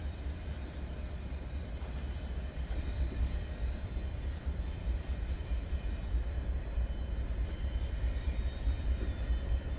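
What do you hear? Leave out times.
An Amtrak train led by an electric locomotive approaches, a heavy rumble growing louder under a slowly falling whine.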